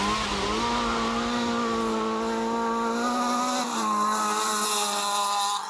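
Autocross racing buggy's engine held at high revs, a steady pitched note. The pitch steps up about half a second in, drops back about four seconds in, and fades near the end.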